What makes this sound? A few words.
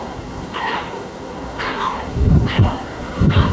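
gull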